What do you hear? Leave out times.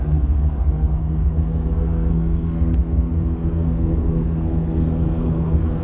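Renault Clio 182's 2.0-litre four-cylinder engine at racing load, heard from inside the cabin: the engine note climbs and drops several times through gear changes and braking.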